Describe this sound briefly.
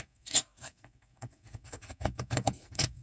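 Handling noise from taking apart a plastic tape measure: scattered small clicks and taps of a screwdriver, plastic case parts and the steel blade reel.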